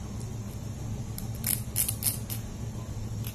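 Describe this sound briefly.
A nail file scraping across the tips of natural fingernails in short, quick strokes, in several separate runs with pauses between them. The filing is squaring off the nail tips.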